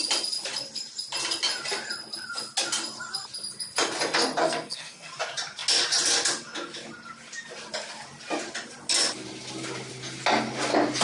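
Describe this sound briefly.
Irregular metallic clinks and knocks of wrenches, bolts and steel parts being handled while a coil-spring shock absorber and wheel are bolted onto a buggy's frame.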